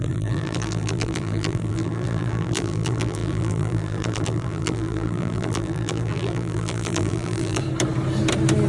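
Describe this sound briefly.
Electric motor of an open cable lift running with a steady hum, with frequent sharp clicks and rattles from the lift's metal frame.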